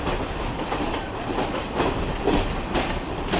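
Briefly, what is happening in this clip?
Mumbai suburban local electric train running, with a steady rumble and an irregular clatter of wheels over rail joints and points.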